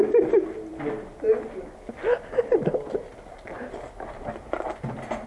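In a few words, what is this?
voices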